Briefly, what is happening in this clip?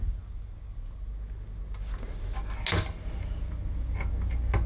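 Hands working a Kirby Classic III upright vacuum cleaner with its motor off.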